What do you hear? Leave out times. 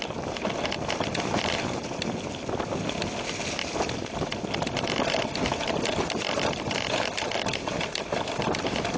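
Mountain bike rolling down a trail covered in leaf litter: tyres churning through the leaves, with frequent clicks and knocks from the bike rattling over hidden rocks, sticks and holes.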